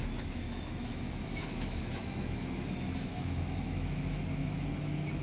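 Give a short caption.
Tractor engine running steadily on the road, heard from inside the cab: a low, even engine drone over tyre and road noise.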